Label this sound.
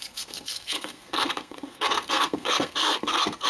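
sandpaper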